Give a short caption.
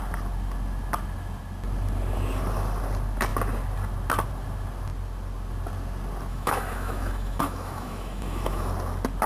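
Inline skates rolling on concrete, with frequent sharp clacks and scrapes as skaters land jumps and grind on concrete ledges.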